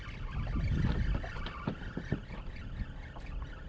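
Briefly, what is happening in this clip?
Wind buffeting the microphone over choppy water.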